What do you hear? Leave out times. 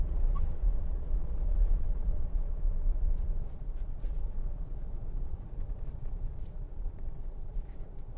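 Interior drive noise of a Mitsubishi L200 pickup on the move: a steady low rumble from its 2.5-litre four-cylinder turbodiesel and the tyres on a wet road.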